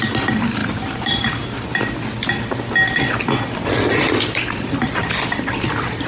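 Chopsticks and a spoon clinking and tapping against porcelain bowls during a meal of noodle soup, in scattered light clicks, some with a brief ring.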